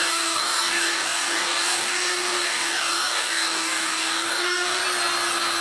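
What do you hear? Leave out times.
Handheld electric grinder running steadily while grinding on a metal piece to round off its edges and corners: a constant motor hum with a rasping grind.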